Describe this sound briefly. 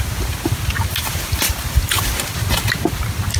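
Eating with bamboo chopsticks from a clay bowl: scattered small clicks and chewing sounds.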